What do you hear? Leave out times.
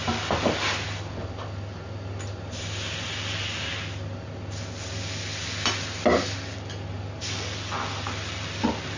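Red-hot hatchet blade sizzling as it sinks into marshmallows, the hiss coming in stretches that start and stop abruptly. Scattered clicks and knocks come with it.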